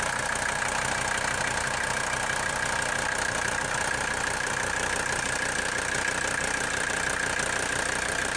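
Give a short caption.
Mercedes-Benz 300 diesel's five-cylinder OM617 engine idling steadily, with a steady high-pitched whine over the running.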